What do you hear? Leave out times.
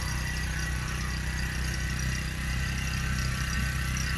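Small single-cylinder engine of a walk-behind farm machine running steadily as it pulls a roller drum across tilled soil, with a constant hum and a higher mechanical whir.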